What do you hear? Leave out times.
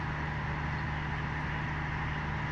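Steady low diesel engine hum from a standing train idling, unchanging in level.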